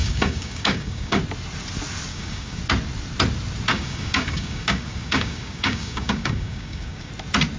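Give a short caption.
Ice breaking off an ice-covered antenna mast, heard as about fifteen irregular sharp clicks and knocks over a faint steady hiss.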